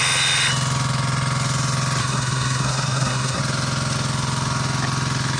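An engine running steadily with a fast, even rhythm. A higher whirring sound on top of it stops about half a second in.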